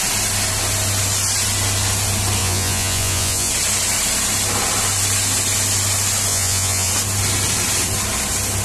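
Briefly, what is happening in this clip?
High-pressure water jet hissing and splashing against the tyres and underbody of a mining haul truck, over a steady low drone of the pump machinery that drives it.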